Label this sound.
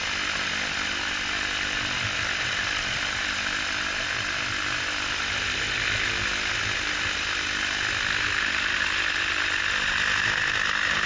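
microlight engine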